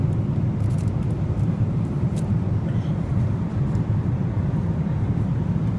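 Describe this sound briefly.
Jet airliner cabin noise in flight: a steady low roar that never changes, with a few light clicks over it.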